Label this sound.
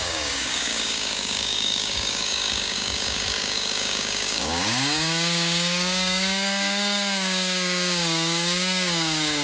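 chainsaw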